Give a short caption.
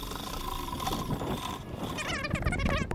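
Corded electric drill spinning a homemade tulip-auger paddle in a bucket of mortar.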